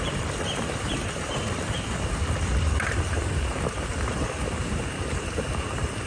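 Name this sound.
cookware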